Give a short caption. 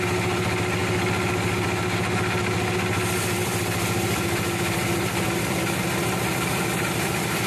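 Band sawmill running steadily as its band blade cuts lengthwise through a log: a constant machine drone with steady hum tones that holds level throughout.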